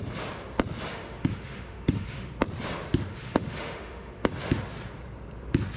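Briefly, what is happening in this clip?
Red 12-shot 500-gram fireworks cake (Dominator Pro PFX5810-RWBC) firing its shots in sequence.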